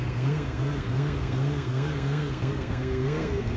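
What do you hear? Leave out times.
2016 Polaris RMK 800 snowmobile's two-stroke twin engine, breathing through an aftermarket Bikeman exhaust can, running under way and revving up and down over and over with the throttle.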